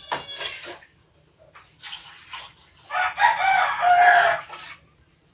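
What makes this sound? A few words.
rooster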